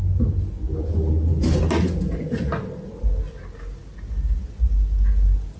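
Low rumble of a hand-held camera being moved about, with light knocks and rustles. The loudest is a quick cluster of knocks about one and a half seconds in, and a single knock comes near the end.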